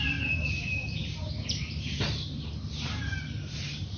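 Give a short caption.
Wild birds calling.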